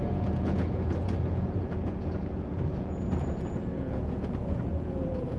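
Inside a Scania OmniCity single-deck bus on the move: a steady low drone from the diesel engine and drivetrain, with frequent rattles and knocks from the body and fittings. A whine from the drivetrain falls in pitch near the end.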